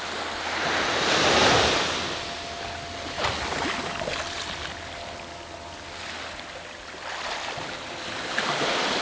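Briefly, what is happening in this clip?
Small waves breaking and washing up a sand-and-rock beach.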